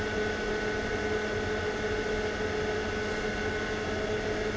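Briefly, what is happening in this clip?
Steady mechanical hum of running workshop machinery, holding a few constant tones.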